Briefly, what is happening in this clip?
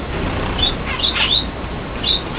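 Male Chinese painted quail (king quail) giving short, high chirps, singly and in quick little runs of two or three, scattered through the whole stretch, over a faint low hum.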